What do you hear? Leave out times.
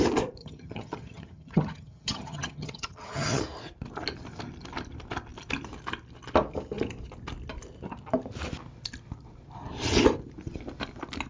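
Close-miked eating sounds: chewing soupy tteokbokki rice cakes, with wet mouth clicks and several longer slurps of broth from a spoon.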